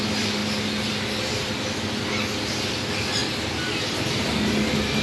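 Steady mechanical hum with a hiss underneath, and a few faint chirps from Indian ringneck parrots.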